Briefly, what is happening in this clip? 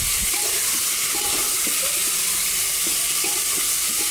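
Raw chicken pieces sizzling in hot oil with browned onions in an aluminium pressure cooker, stirred with a spatula that scrapes the pot and clicks against it now and then.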